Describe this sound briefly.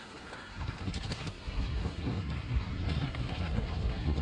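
Wind buffeting the microphone and tyre rumble over a leaf-strewn dirt trail as an Orange Stage 6 mountain bike picks up speed downhill.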